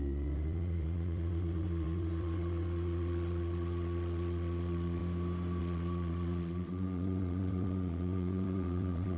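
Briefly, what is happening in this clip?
Outboard motor on a small fishing boat opening up.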